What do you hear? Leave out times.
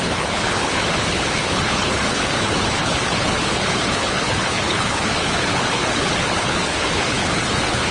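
Steady rain falling on a lawn and trees: an even hiss that holds at the same level throughout.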